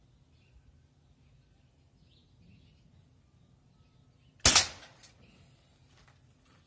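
A single shot from a Barra 1866 Cowboy CO2-powered lever-action air rifle: one sharp crack about two-thirds of the way through that dies away quickly, followed by a much fainter click about half a second later.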